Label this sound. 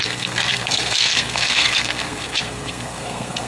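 book pages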